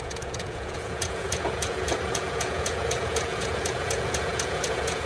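Vevor 5 kW diesel air heater running through its start-up with the glow plug still heating: a steady hum from the heater with a fast run of faint ticks throughout.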